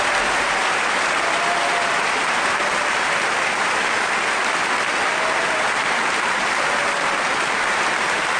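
Large concert-hall audience applauding steadily.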